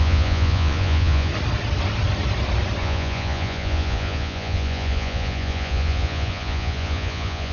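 Steady low rumble with an even hiss: the background noise of a large warehouse store.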